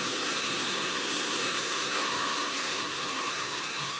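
Steady whirring hum of a small motor over a hiss, growing a little fainter near the end.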